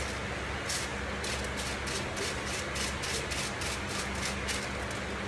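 Short, irregular crinkles and scrapes of a tint brush and foil as hair lightener is painted onto a foil highlight, a few a second, over a steady low hum.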